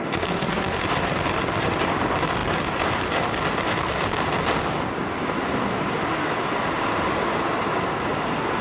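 Demolition charges firing in a high-rise building implosion: a sharp first crack, then a rapid string of blasts for about four and a half seconds. After the blasts stop, a loud steady rumbling noise carries on to the end.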